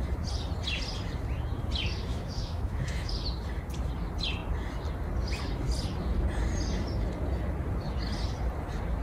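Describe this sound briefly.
Several birds chirping and calling in quick, short notes again and again, over a steady low rumble.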